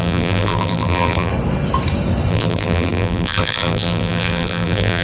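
Low background hiss with a few faint clicks, and a short cluster of sharper ticks about three seconds in.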